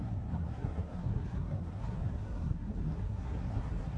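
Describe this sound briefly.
Victorian electric mountain tramcar running along its track with a steady low rumble, mixed with gusty wind buffeting the microphone.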